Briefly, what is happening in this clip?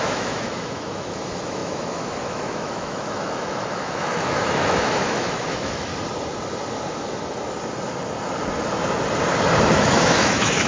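Sea surf breaking close by and foam washing up the sand, a steady rushing that swells with each of three waves.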